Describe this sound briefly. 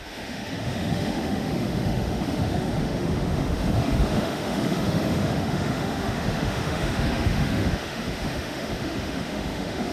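Ocean surf breaking and washing up a sandy beach, swelling and easing with the waves.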